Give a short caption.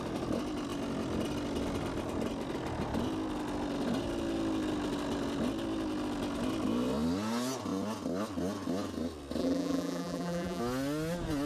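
Freshly rebuilt Yamaha YZ125 two-stroke dirt bike engine revving up through the gears, the pitch climbing in repeated sweeps.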